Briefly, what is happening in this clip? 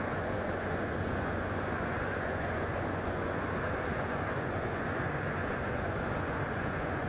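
A steady rumble of engines with a low hum.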